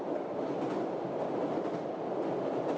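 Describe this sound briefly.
Ride inside the motor car of a 115 series electric train at speed: the MT54 traction motors and running gear make a steady rumble with a hum that fades early on, and the wheels click over rail joints.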